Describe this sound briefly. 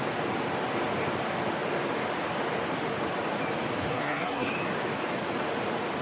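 Steady, even rushing noise with no distinct events, holding one level throughout.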